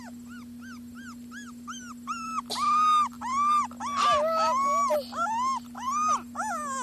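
Young puppies whimpering and crying: a run of short squeals that rise and fall in pitch, a few a second, turning louder and longer about two and a half seconds in, with two pups crying at once at times.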